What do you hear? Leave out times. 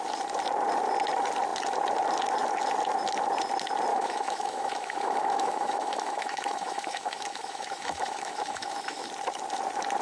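Underwater reef ambience.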